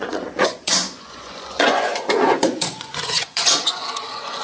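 A fingerboard being ridden and flipped on a ramp: sharp clacks as the small deck is popped and lands, with the wheels rolling in between.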